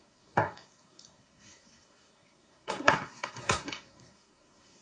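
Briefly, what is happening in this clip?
Electric food processor: a few plastic knocks as the lid is fitted.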